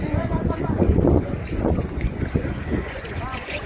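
Wind buffeting the microphone in uneven gusts, strongest about a second in, with faint distant voices talking.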